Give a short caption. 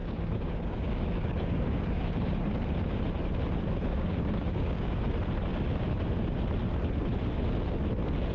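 Bass boat running at high speed, its Mercury 250 Pro XS four-stroke outboard held near 6,000 rpm. The engine is under a loud, steady rush of wind on the microphone.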